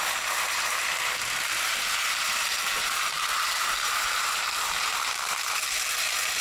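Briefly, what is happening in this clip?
Motorised Thomas & Friends TrackMaster toy locomotive running on plastic track while pulling a train of trucks: a steady whirring clatter of its small motor and gears.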